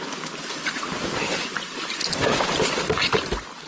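Wet mud and muddy water sloshing and squelching as a bogged Suzuki DR650 motorcycle is dragged up out of a mud hole by hand. A cluster of louder splashes and knocks comes from about two and a half to three and a half seconds in.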